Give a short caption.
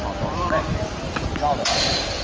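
Tennis balls being struck with rackets and bouncing on a hard court: a run of sharp knocks.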